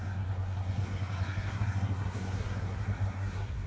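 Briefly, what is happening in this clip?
Heavy diesel engines of earthmoving machinery running with a steady low drone, with a couple of short louder swells of noise.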